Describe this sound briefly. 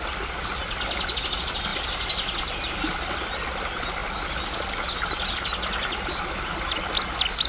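Steadily running stream water with songbirds singing over it in fast trills of rapidly repeated high notes.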